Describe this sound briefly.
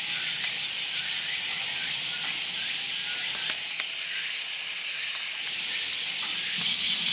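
Summer cicada chorus: a loud, steady high-pitched hiss.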